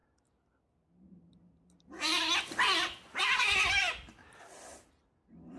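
Two cats fighting: a low growl, then two loud caterwauling yowls as they grapple, trailing off, and a low growl again near the end.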